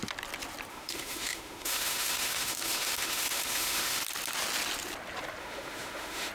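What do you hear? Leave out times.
Stream running steadily, with close crunching and crackling over it.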